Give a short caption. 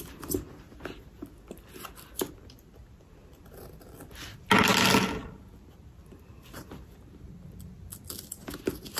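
Rustling and tearing of protective paper and plastic wrapping being pulled off a new handbag's hardware and trim, in a series of short irregular bursts.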